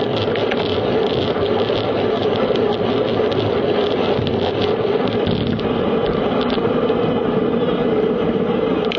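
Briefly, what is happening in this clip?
Steady rush of wind over a bike-mounted action camera's microphone, mixed with tyre and road noise from a road bike riding fast in a racing pack. Scattered light clicks and knocks from the bike running over the road surface.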